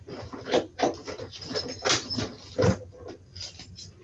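Irregular soft knocks, clicks and rustles, a few a second, the loudest about two seconds in.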